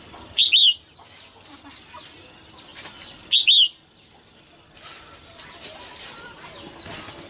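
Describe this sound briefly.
Female red-whiskered bulbul calling to stir up males.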